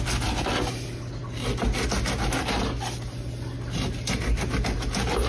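Serrated bread knife sawing through pineapple rind down to the wooden cutting board: a rasping made of many quick short strokes, with a few louder strokes along the way.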